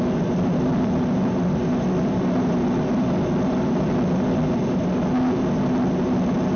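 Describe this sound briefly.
F-1 rocket engine gas generator firing steadily, burning kerosene and liquid oxygen: a loud, unbroken rushing blast with a low droning hum beneath it.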